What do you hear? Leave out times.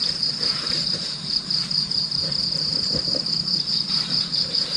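A chorus of night insects, cricket-like, chirping in a steady, fast, even pulse at a high pitch.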